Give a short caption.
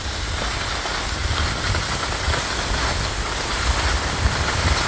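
Wind buffeting the microphone while skiing downhill, an uneven low rumble under a steady hiss of skis sliding over packed snow.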